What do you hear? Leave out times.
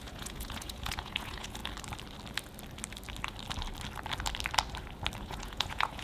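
A whisk beats softened cream cheese in a glass bowl, with wet squishing and the wires clicking against the glass.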